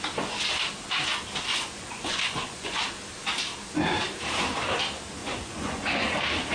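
Irregular scrapes, rustles and knocks of a bundle of electrical wires being pulled through a hole in the wall into a breaker panel, with a couple of heavier thumps about three and a half seconds in and near the end.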